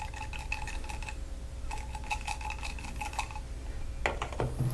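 A pipette stirring baking soda into water in a test tube, clicking against the inside of the tube in two quick runs of light taps with a faint ring, then a few last clicks near the end.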